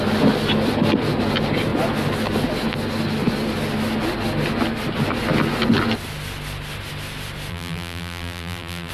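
Rustling and scuffing of soldiers' footsteps through forest grass and undergrowth, with a few knocks. It stops about five and a half seconds in, leaving a low steady hum.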